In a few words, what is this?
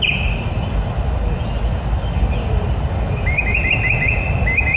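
birds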